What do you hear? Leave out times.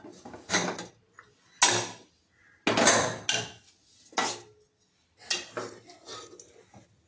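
Metal clanks and scrapes of an aluminium pressure cooker being opened after five whistles, as its weight and lid are handled and taken off, a dozen or so separate knocks.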